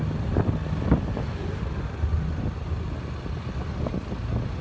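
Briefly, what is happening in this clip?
Road traffic heard from a vehicle moving slowly along a street: a steady low engine rumble with a hum that steps up and down in pitch, and a few short knocks.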